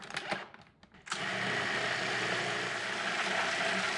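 Food processor's plastic lid clicked and knocked into place, then about a second in the motor starts and runs steadily, pureeing roasted pumpkin flesh.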